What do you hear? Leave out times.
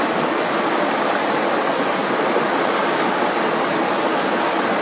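Shallow mountain stream rushing over stones in small riffles: a steady, unbroken water rush.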